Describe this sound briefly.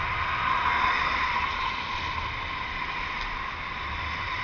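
Steady rushing noise of a mountain bike riding over wet pavement.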